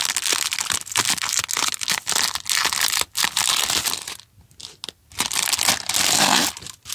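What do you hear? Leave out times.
Hands handling a spiral-bound ring notebook, its covers rubbed and turned over, giving crinkling, rustling noise in bursts.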